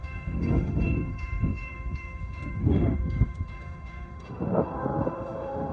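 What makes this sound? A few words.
train horn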